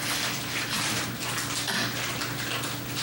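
A quiet pause in a courtroom broadcast heard through a television's speaker: faint rustling and room noise over a steady low hum, with a couple of slightly louder stirrings about a half and one and a half seconds in.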